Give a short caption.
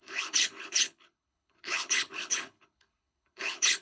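Metal saw file rasping across a hand saw's steel teeth, sharpening them to a rip-saw pattern.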